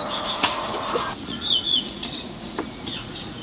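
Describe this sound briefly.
Soft crackles and taps of thin lavash flatbread being handled and laid into a pot, with birds chirping.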